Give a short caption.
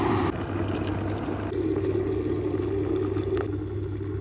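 Electric kettle heating water.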